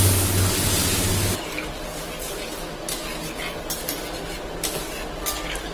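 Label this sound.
frying pan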